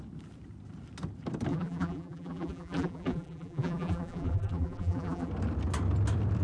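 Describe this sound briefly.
Loaded plastic dock cart being wheeled along.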